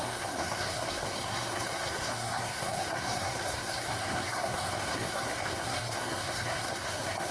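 Garnet yam fries blanching in canola oil held at about 220 °F, a low-temperature first fry: a gentle, steady bubbling with faint scattered crackles.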